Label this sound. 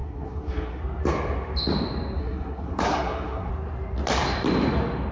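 badminton racket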